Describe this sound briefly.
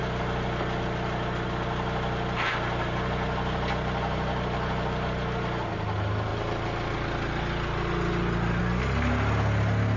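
Tata Indica hatchback's engine idling steadily.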